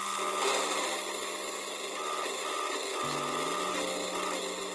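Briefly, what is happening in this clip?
Drill press boring into a wooden workpiece with a long twist bit: a steady motor hum.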